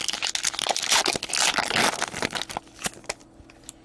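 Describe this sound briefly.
Foil wrapper of a hockey card pack being torn open and crinkled by hand.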